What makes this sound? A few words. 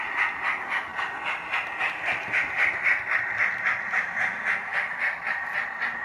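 model locomotive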